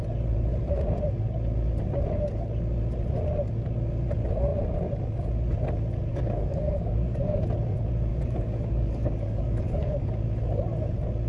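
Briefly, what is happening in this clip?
Hitachi 14-tonne excavator's diesel engine running steadily under work while the bucket is dragged flat to blade fines over a pad.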